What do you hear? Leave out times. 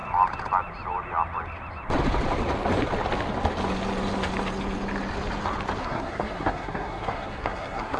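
Sur-Ron 72-volt electric go-kart under way.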